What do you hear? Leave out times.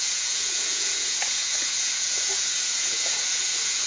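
Motorised LEGO Technic bucket wheel excavator running.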